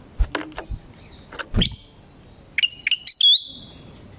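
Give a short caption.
Black-crested bulbul calling again and again.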